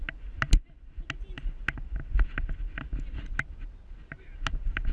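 Irregular sharp clicks and knocks, two or three a second, over a low rubbing rumble, from a GoPro strapped to a dog's back in a Fetch harness as the dog moves around.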